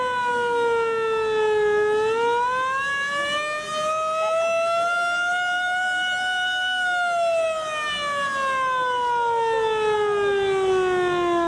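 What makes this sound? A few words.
siren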